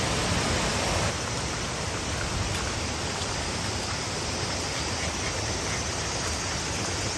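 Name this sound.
stream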